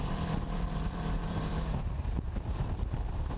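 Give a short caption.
Kawasaki Ninja 650's parallel-twin engine running as the bike rides along, heard close from a tank-mounted camera with wind rush.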